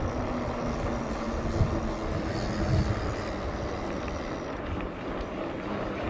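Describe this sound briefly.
Steady rumbling wind buffeting and rolling noise from a mountain bike's knobby tyres on asphalt.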